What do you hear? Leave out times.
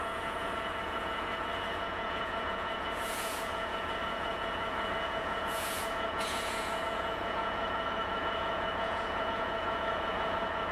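Class 66 diesel-electric freight locomotive with its EMD two-stroke twelve-cylinder engine running past slowly, a steady whine over the engine drone growing louder as it comes alongside.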